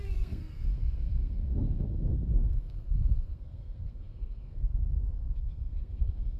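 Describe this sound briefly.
Steady low outdoor rumble.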